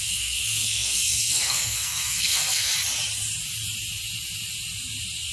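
Compressed air hissing steadily out of the partly opened drain valve at the bottom of a Husky 6-gallon oil-free air compressor tank as the tank is bled down. The valve is opened slowly to keep the hiss down. The hiss swells briefly about a second in and eases a little near the end.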